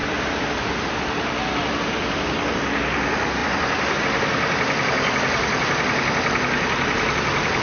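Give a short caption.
Heavy truck diesel engine running steadily, with the rumble of a slow-moving heavy multi-axle trailer.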